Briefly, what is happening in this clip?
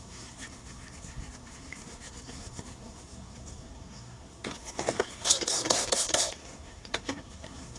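Scrubbing and rubbing on a surface.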